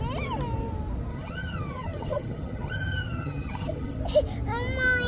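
A toddler crying in short, rising-and-falling wails, breaking into a louder, longer wavering cry near the end.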